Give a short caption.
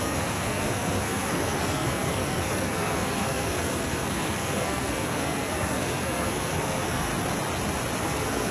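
Floodwater of a swollen river rushing through rapids.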